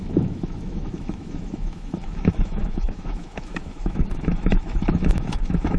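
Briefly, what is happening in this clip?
Mountain bike rattling and clattering over a bumpy dirt singletrack, with many sharp, irregular knocks, over a steady low wind rumble on the camera's microphone.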